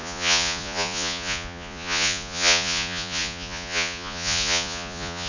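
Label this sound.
plastic bag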